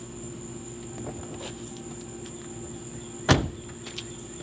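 One sharp knock about three and a half seconds in, over a steady low hum and a high, even insect drone like crickets, with a few faint clicks.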